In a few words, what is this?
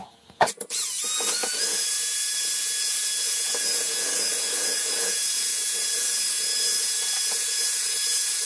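drill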